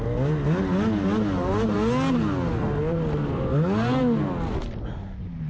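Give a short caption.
Snowmobile engine revving up and down repeatedly as the sled ploughs through deep powder.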